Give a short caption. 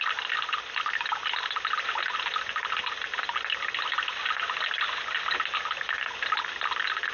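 Steady trickle and splash of running water, a dense crackling patter that goes on without a break.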